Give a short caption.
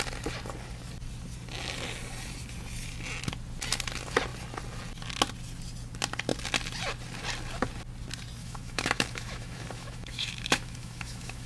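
Fingers squeezing and pressing cornstarch packed on a block of gym chalk: quick crunching and squeaky crackling as the powder compacts and the chalk crumbles.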